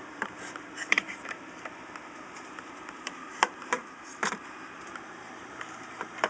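Handling noise: a few scattered light clicks and taps, about six spread irregularly, over a faint steady background hum.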